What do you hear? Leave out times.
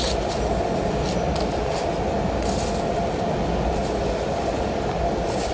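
Shredded-paper bedding in a worm compost bin rustling softly a few times as a gloved hand stirs it, over a steady low hum of city background noise.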